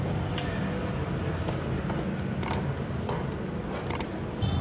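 Handling sounds of a power cable being plugged into the back of a computer monitor: a few short, light clicks and knocks spread over several seconds, over a low steady hum.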